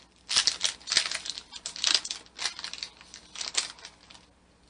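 Foil wrapper of a Pokémon trading card booster pack crinkling and tearing as it is ripped open, in several short bursts that stop about four and a half seconds in.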